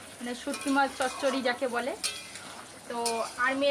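Metal spatula stirring curry frying in a steel kadai, with scraping clicks over a sizzle.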